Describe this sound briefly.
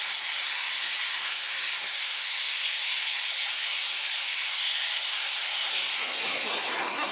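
Zipline trolley running fast down a steel cable: a loud, steady rushing whir with wind on the microphone, and a thin whine that falls slowly in pitch as the ride slows.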